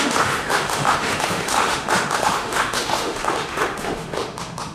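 Audience applauding, the clapping tapering off and stopping near the end.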